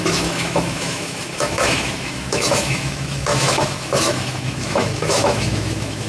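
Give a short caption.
A slotted metal spoon scraping and knocking against a metal wok while stirring chicken and boiled eggs in sauce. The sound is faint.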